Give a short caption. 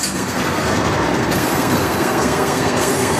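Freight cars of a passing manifest train rolling by close at hand: a steady rumble of steel wheels on rail, with clicks over the rail joints and now and then a brief high wheel squeal.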